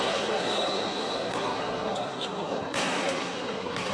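Badminton shuttlecock struck by rackets: a few sharp cracks, the loudest about two and a half seconds in, ringing briefly in a large hall.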